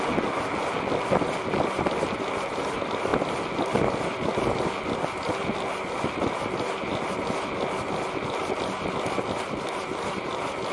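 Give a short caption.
Steady wind noise buffeting the microphone of a camera riding on a moving bicycle, mixed with the rush of its front tyre rolling over the street.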